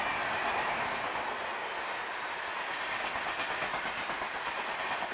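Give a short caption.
Express passenger train hauled by a WDM-3A diesel locomotive, approaching and passing at speed.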